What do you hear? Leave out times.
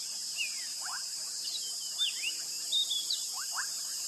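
Nature ambience: a steady, high-pitched insect buzz with short bird chirps scattered throughout.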